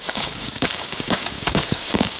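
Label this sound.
boot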